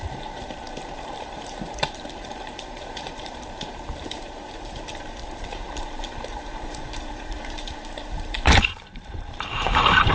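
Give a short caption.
Underwater ambience: a steady faint hiss with faint humming tones and a few light clicks.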